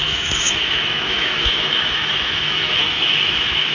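Water running steadily from a temporary pipe off the well into a storage tank: a continuous rushing, with a faint steady low hum under it.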